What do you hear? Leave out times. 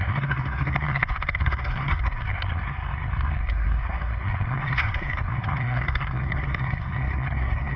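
ATV engine on a quad fitted with a snow track kit, running steadily under load through deep snow, its pitch rising and falling several times with the throttle.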